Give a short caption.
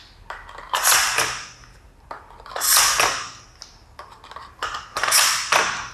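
XM1014 Benelli M4 toy gel blaster shotgun being loaded with its shells.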